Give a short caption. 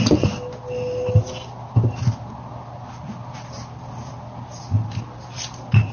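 Scattered light knocks and clicks of kitchen handling.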